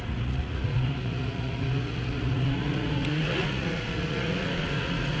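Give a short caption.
Snowmobile engine running under way on a trail.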